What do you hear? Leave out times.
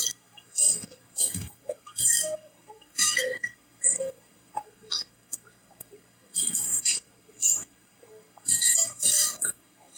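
Metal spoon clinking and scraping against a glass plate of food in short, scattered strokes, mixed with the mouth sounds of eating.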